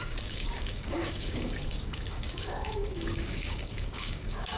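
Water from a garden hose pouring over a dog's wet coat and splashing on a concrete floor, faint and steady, with one brief louder splash near the end.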